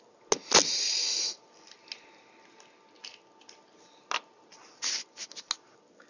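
Handling noise: two sharp clicks, then a short hiss lasting under a second, followed by scattered light clicks and taps.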